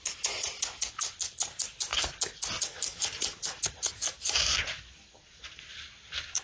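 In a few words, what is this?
chicken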